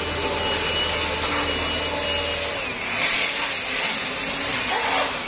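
Electric air blower running steadily, blowing dust out of the inside of a speaker cabinet. The pitch of its motor whine dips about two and a half seconds in, and there are a few short gusty flares after that.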